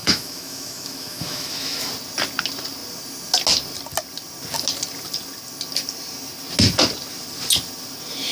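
Small plastic pill bottles and a marker being flipped and landing on a hardback book and carpet: several separate light knocks and clatters, the loudest a double knock about six and a half seconds in.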